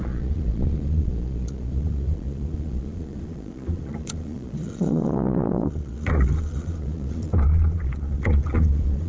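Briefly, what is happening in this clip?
Water splashing and sloshing against a kayak's hull.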